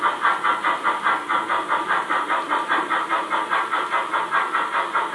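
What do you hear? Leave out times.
Steam-locomotive chuffing from an H0 model steam locomotive as it pulls its train.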